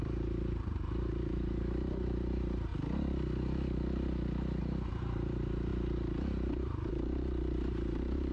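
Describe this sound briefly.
Dirt bike engine running on trail, the throttle rising and falling so its pitch steps up and down.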